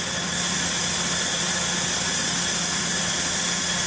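Royal Master TG-12x4 centerless grinder running: a steady machine hum under an even hiss, with no separate clicks or strokes.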